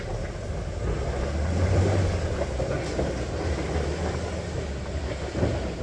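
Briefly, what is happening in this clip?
Off-road 4x4's engine revving hard under load, surging up and down several times as the driver keeps his foot on the throttle to climb a slippery track.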